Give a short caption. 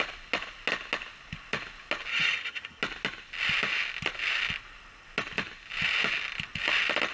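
Fireworks going off in a quick, irregular string of sharp bangs with crackling between them.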